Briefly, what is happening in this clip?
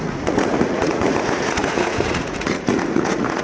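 Fireworks display: aerial shells bursting and crackling in a dense, continuous barrage, bangs following one another almost without a break.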